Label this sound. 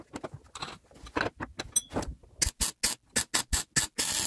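drill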